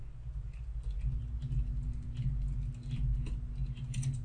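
Computer keyboard typing: faint, irregular key clicks over a low steady hum.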